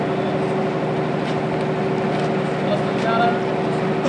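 A steady low mechanical hum of a running motor, holding constant pitch, with faint indistinct voices in the background.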